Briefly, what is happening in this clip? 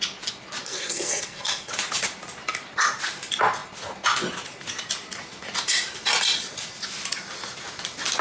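Metal spoon clinking and scraping against a metal bowl while eating, in irregular clinks, a few of them louder than the rest.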